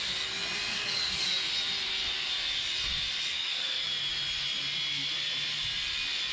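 A power tool running steadily, a continuous high whine over a rushing hiss, with no pause or change in load.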